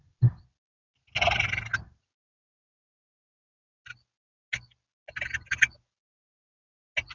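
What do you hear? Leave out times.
Screwdriver tip dragged along masking tape laid over the edge of a cast-iron engine block, scoring and tearing off the excess tape: scattered clicks and taps.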